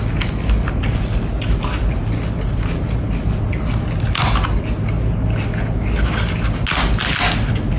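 Eating a salad in a crisp fried tortilla shell: chewing with sharp crunches of the shell, one about halfway through, two in quick succession a couple of seconds later, and another near the end.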